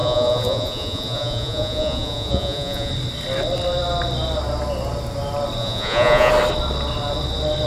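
Insects chirping: a steady high trill with a shorter chirp repeating about twice a second. Underneath is a wavering pitched sound, and a brief rustle comes about six seconds in.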